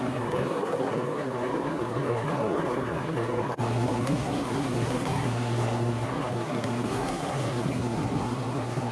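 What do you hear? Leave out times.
Wind and choppy sea water on open water.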